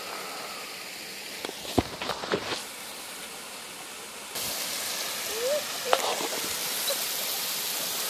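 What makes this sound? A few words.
waterfall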